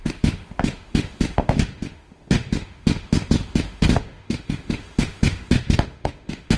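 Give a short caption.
Fireworks barrage fired from the ground.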